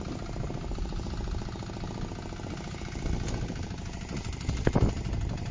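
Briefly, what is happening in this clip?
Small fishing boat's engine running steadily with a low, knocking rumble.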